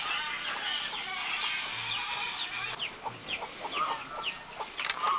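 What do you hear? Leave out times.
Chickens clucking, with scattered sharp clicks and clatter of split bamboo strips being handled and laid on the ground.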